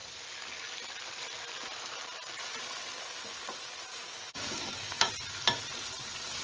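Boiled chicken pieces sizzling as they drop into hot oil with browned onions in a pot, then being stirred with a wooden spoon. A steady frying hiss, with a few sharp knocks of the spoon against the pot in the second half.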